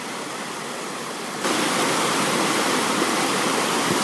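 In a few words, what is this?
stream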